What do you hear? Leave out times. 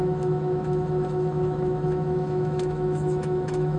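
Airbus A321 cabin during taxi: the engines at idle give a steady hum and whine made of several constant tones over a rushing background, with a few faint ticks.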